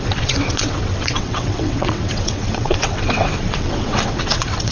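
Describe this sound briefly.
Close-miked eating sounds of a person chewing soft mashed rice and bharta eaten by hand: wet chewing with frequent sharp mouth clicks and smacks at irregular intervals.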